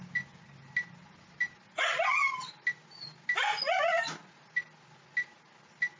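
A dog giving two short, high whining yelps, about two seconds in and again a second and a half later, each sliding down in pitch. A faint short peep repeats about every half-second underneath.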